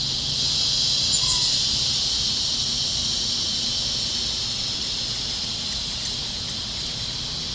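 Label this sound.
insects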